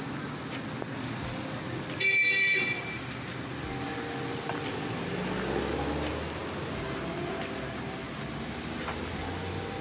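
Street traffic running steadily, with a vehicle horn sounding one short toot just over two seconds in. A low rumble of a vehicle swells and fades around the middle.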